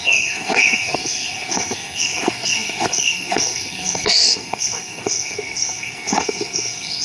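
A knife slicing small kandis fruits on a cutting board: irregular sharp knocks of the blade on the board, the loudest about a second in. Behind them a high chirp repeats steadily, about two to three times a second, and birds chirp.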